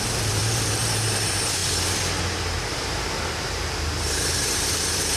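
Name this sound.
jackhammer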